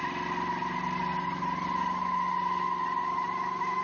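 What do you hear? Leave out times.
Pontiac Firebird doing a burnout: the engine is held at high revs while the spinning rear tyres squeal in a steady, high-pitched whine.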